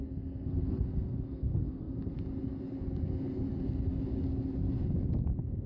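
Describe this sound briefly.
Mobile crane's engine running.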